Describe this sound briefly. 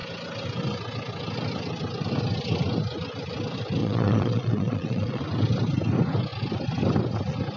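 JCB 3DX backhoe loader's diesel engine running.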